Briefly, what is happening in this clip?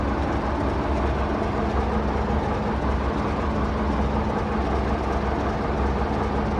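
BR Class 33 diesel locomotive 33201 idling while standing at the platform, its Sulzer eight-cylinder engine giving a steady drone with a low, even throb.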